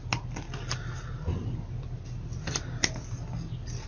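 Needle-nose pliers clicking and copper wire scraping as the wire is wound tightly around a soldering iron's barrel: a few sharp ticks, the loudest about three seconds in.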